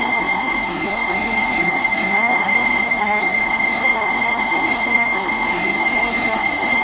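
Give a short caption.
Aquarium equipment running: a steady mechanical hum and rush with a constant high-pitched whine.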